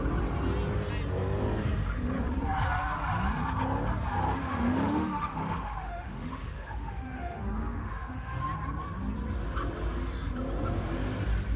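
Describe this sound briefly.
V8-engined BMW E30 drifting.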